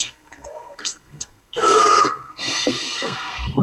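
A wine taster drawing air in hard through the mouth after a sip, to feel the alcohol's burn in the throat: a louder breath about one and a half seconds in, then a longer, fainter one.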